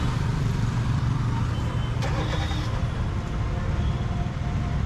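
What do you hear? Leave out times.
Busy street traffic: a steady low rumble with several short vehicle horn toots, and people talking in the background.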